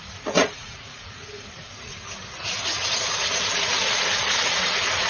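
Hot oil sizzling loudly as wet ginger-garlic-coriander paste is poured onto frying onions in a pan, starting about two and a half seconds in and staying steady. A brief knock comes about half a second in, before it.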